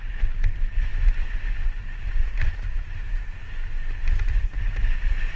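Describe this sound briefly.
Wind buffeting a helmet-mounted camera's microphone, with the rattle of a mountain bike over a rough dirt trail at speed.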